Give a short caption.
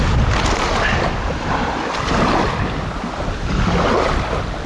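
Gusty wind buffeting the microphone over small surf waves washing up onto the beach.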